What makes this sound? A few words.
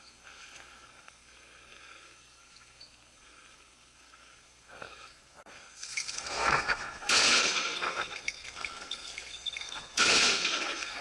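shotgun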